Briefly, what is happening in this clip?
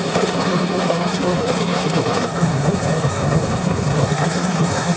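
Echidna OmniCut excavator-mounted rock saw cutting very hard (150+ MPa) Muschelkalk limestone: a steady, loud din of the saw wheel grinding through the stone together with the excavator's engine running under load.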